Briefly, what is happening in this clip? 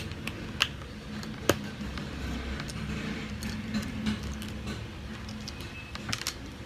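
Small plastic building bricks and minifigure parts clicking and clattering against each other and the wooden table as they are picked through by hand. The clicks come irregularly.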